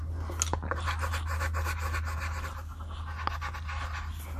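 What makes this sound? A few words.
pencil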